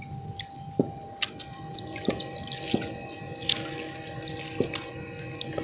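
Shallow water splashing and dripping as poles and a mesh scoop work a flooded field. Sharp clicks or knocks come about once a second over a faint steady whine.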